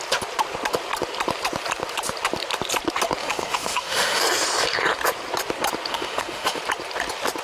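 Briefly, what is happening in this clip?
Close-up eating sounds of juicy fruit being bitten and chewed.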